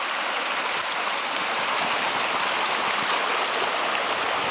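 A small rocky stream rushing over stones in a low cascade, a steady, even rush of water.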